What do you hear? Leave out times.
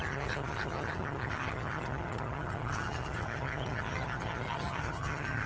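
A mixed flock of domestic ducks and geese feeding.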